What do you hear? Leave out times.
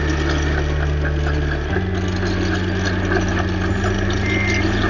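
Radio-controlled scale Liebherr 634 crawler loader working, its electric drive and hydraulics making a geared whine with ratchety clicking.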